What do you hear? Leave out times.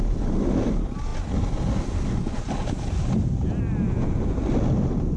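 Steady wind buffeting on a helmet- or body-mounted action camera's microphone as the rider slides down a groomed ski run, with the hiss of sliding over packed snow.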